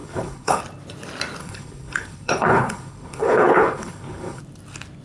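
A metal spoon stirring a thick ricotta mixture in a glass bowl: the spoon clinks and scrapes against the glass, with a sharp clink about two and a half seconds in, followed by a longer scrape.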